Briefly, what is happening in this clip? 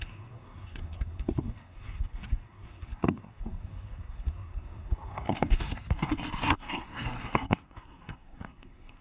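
Scuba diver breathing underwater through a regulator: three long spells of exhaled bubbles rushing past the camera, over a low rumble.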